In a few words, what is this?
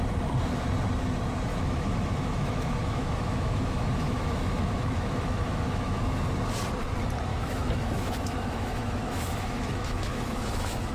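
car blower fan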